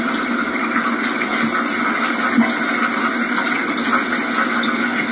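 Steady hiss and hum of an old home-video tape's room tone, with one faint tap near the middle.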